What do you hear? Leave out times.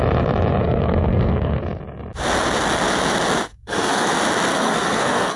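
Space Shuttle launch.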